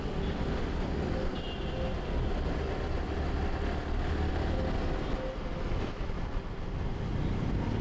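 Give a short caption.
Motorcycle riding along a road: steady engine and wind noise.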